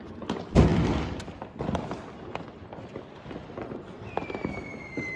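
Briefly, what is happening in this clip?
Diwali firecrackers going off around the rooftop.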